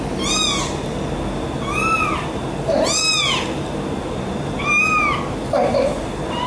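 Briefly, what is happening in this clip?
Tiny ginger kitten mewing repeatedly.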